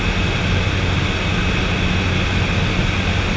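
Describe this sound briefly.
de Havilland DHC-3 Turbine Otter's turboprop engine and propeller droning steadily in cruise, heard inside the cabin, with a thin steady high whine above the drone.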